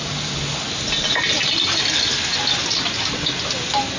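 Hot oil sizzling and crackling around a luchi deep-frying in a karahi, busier from about a second in. A perforated metal ladle knocks against the pan a few times.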